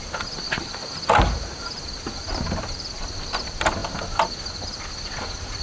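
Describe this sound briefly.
Scattered sharp wooden knocks and bumps as a framed stud wall is jiggled into place.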